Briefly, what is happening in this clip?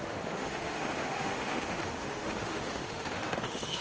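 Go-kart engine running under throttle.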